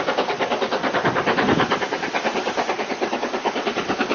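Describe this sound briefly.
LMS Stanier Class 5 ('Black 5') 4-6-0 steam locomotive 45379 approaching and passing close beneath with a train.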